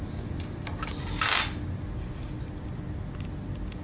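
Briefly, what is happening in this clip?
Small clicks and taps of a Sony Reon Pocket 2's plastic housing and circuit board being handled during disassembly.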